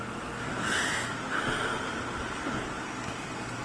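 Steady indoor background hum and hiss with no clear event, swelling briefly into a rustling noise about a second in.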